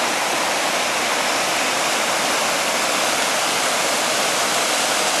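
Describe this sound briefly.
River water rushing steadily over a low weir and stony riffles, a constant even roar.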